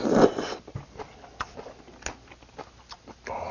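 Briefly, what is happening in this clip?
Close-miked eating of cold raw squid strips and vegetables in spicy broth (mulhoe): chewing and slurping with many small wet mouth clicks. There are a few louder noisy bursts.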